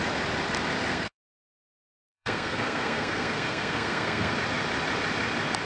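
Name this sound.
diesel train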